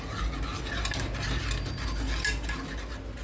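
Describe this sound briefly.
A kitchen utensil stirring and scraping against cookware, with scattered sharp clinks and taps.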